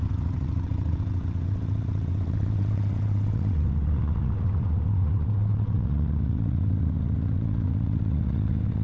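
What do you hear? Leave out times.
Motorcycle engine running under way.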